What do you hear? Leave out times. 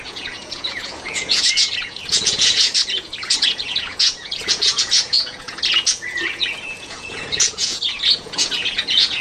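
Many small cage birds chirping together: dense, short, high chirps throughout.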